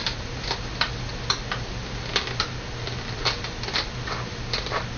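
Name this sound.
sewing machine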